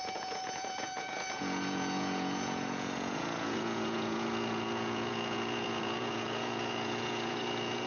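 Rapid cracks for about the first second and a half, then a motorbike engine starts running and holds a steady note, shifting pitch in steps twice early on before settling.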